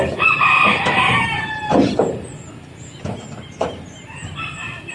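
A rooster crowing once, a long call of about two seconds. After it come a few sharp knocks.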